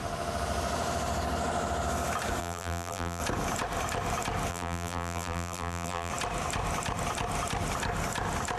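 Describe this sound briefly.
Power hammer working a red-hot steel bar: a fast, even run of blows with the machine's steady hum underneath as the bar is drawn down to a taper.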